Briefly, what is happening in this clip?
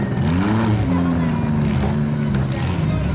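Several compact demolition-derby cars' engines revving and running hard, their pitch repeatedly climbing and dropping as the drivers accelerate and back off.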